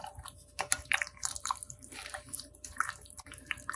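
Wooden spatula stirring chicken pieces through a thick yogurt-and-spice marinade in a glass bowl: soft, irregular wet squelches and light clicks.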